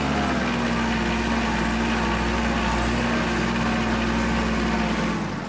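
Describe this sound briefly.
Kubota compact tractor's diesel engine running while it carries a round bale on its front loader.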